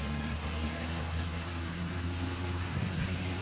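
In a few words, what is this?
vehicle engine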